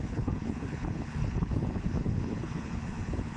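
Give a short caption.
JCB 205 tracked excavator's diesel engine working under load as the machine crawls onto a low-bed trailer, with clattering and knocking from its steel tracks.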